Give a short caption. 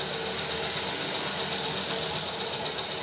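Piston air compressor running steadily with a fast knocking rhythm, under the hiss of a gravity-feed spray gun spraying paint onto a motorcycle fuel tank.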